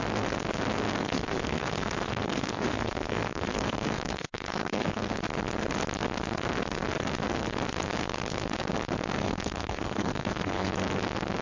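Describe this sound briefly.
Heavy wind rush on the microphone over the steady drone of a Yamaha R15's single-cylinder engine cruising at highway speed.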